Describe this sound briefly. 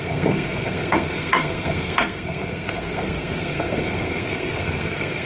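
Minced meat and onion sizzling in a frying pan on a gas stove, a steady hiss.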